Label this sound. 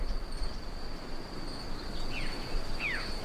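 rain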